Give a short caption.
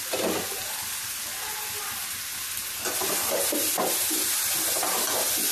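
Brinjal pieces sizzling in oil in a stainless steel kadai.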